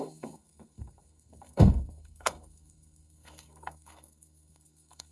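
An SUV's passenger door is shut with one heavy thunk about one and a half seconds in, followed about half a second later by a sharp click. A faint low hum runs underneath.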